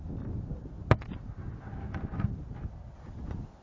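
A cover being put onto the box holding a caught bee swarm to shut the bees in: rubbing and handling noise with a few knocks, the loudest a sharp knock about a second in. Low rumble of wind or handling on the microphone runs under it.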